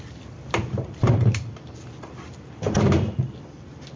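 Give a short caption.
A heavy torque converter being worked off a Turbo Hydra-Matic 350 transmission's input shaft and set down on a workbench: several separate metal scrapes and knocks.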